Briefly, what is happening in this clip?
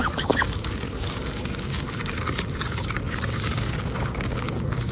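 Canada geese calling.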